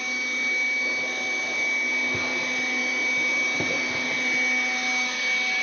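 Makita DCL180 18V cordless stick vacuum switched on and running steadily, its motor giving a constant high whine over the hiss of rushing air as the nozzle sucks up sawdust, with a couple of brief low whooshes as debris is drawn in.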